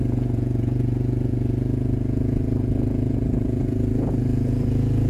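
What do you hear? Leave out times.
ATV engine running steadily as the quad rides along a dirt trail.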